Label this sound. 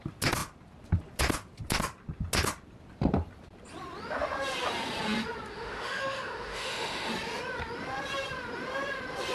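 nail gun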